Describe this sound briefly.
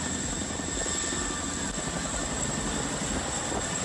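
Boeing CH-47 Chinook tandem-rotor helicopter flying low overhead, its rotors beating in a steady, rapid chop with a thin steady high whine above.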